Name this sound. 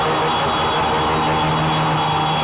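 vehicle engines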